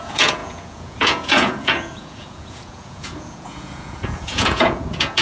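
A diamond-plate floor panel on a backhoe clanking as it is worked into place around the hydraulic valve bank: a run of sharp metal knocks and bangs, some ringing briefly, in two bursts with a lull between.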